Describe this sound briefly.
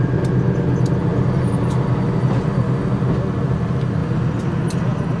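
Budd RDC rail diesel car's diesel engines running steadily with a low, even hum, with a few scattered sharp clicks.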